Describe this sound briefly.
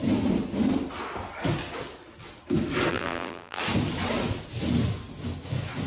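Mini paint roller rolling paint back and forth over a wooden door: a repeated rubbing sound of the sleeve on the surface, with a few short breaks between runs.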